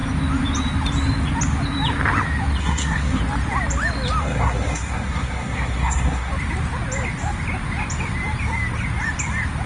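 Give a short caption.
Small birds chirping in many short, scattered calls over a steady low rumble.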